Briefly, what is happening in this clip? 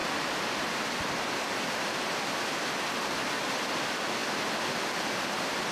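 Waterfall: a steady, unbroken rush of water falling onto rock and into its pool.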